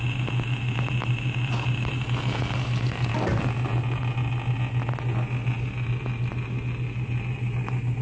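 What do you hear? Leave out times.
Handheld high-frequency (RF) meter's loudspeaker giving its audio signal for radio-frequency radiation: a steady hum and a higher tone, grainy with many small crackling clicks.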